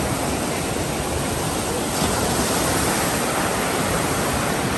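Ocean surf breaking and washing up the beach as a steady rush, with wind rumbling on the microphone.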